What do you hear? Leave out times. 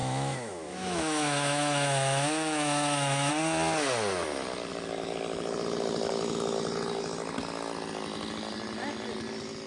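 Gas chainsaw revving up and cutting into a hard old ash stump, its pitch holding steady under load.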